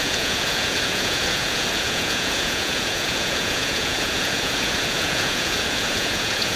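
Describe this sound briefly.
Fast stream water rushing over rocks through white-water rapids, a steady, even rushing noise.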